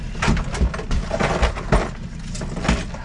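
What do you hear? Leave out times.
Irregular knocks and clinks of the landing net and gear against the boat as a coho salmon is worked out of the net, over a low steady rumble.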